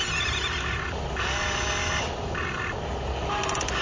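Electric motors and gearboxes of a Huina radio-controlled excavator whining as the boom and arm move; each whine rises briefly in pitch as a motor starts, then holds steady, over steady low noise. A run of rapid clicking comes near the end.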